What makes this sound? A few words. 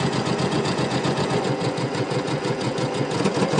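sewing machine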